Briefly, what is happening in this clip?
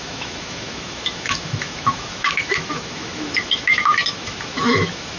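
Water dripping and splashing lightly as a hand moves in and lifts out of a bowl of water.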